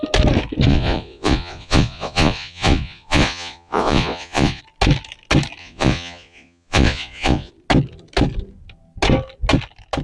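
A bundle of dried Sichuan pepper sprigs slapped again and again against a woven bamboo basket, about two strikes a second, threshing the opened fruit so the black seeds fall out. The strikes stop near the end.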